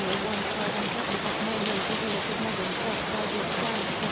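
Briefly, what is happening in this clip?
Steady rain: an even hiss of falling rain that does not change. A faint voice runs low beneath it.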